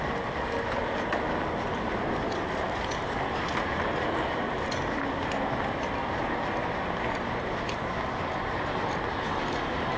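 Steady background noise of a busy shopping mall while walking, with a metal chain dog leash clinking now and then.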